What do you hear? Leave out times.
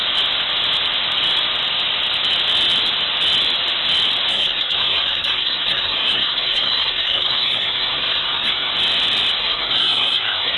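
Angle grinder with a thin cut-off wheel running steadily against metal, grinding old metal off a chair pedestal's shaft mount down to a clean surface for welding.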